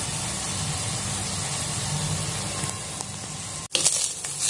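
Ground pork sautéing in a pan with garlic and onion: a steady sizzle. After a brief break about four seconds in, the sizzle comes back louder, with sharp short strokes.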